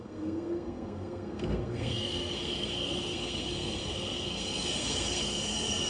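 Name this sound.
table saw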